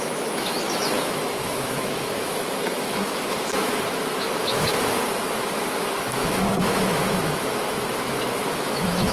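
Honey bees buzzing steadily around an opened hive and a frame of bees being moved, with a few light knocks, the sharpest about six and a half seconds in.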